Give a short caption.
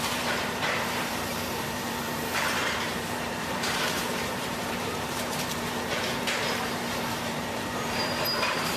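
Liebherr R944C excavator working a pile of fire rubble: its engine runs at a steady hum under the scrape and clatter of debris.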